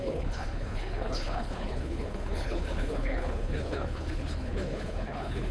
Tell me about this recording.
walking from this point into the Medina